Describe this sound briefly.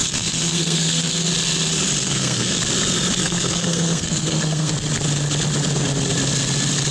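Sport motorcycle running at speed through a series of bends: a steady engine note that dips and rises a few times, over loud wind rush.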